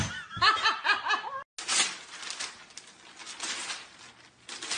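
A person laughing in a quick string of short rising-and-falling bursts for about a second and a half. After a brief break, newspaper pages rustle and crinkle as a golden retriever grabs at them with its mouth.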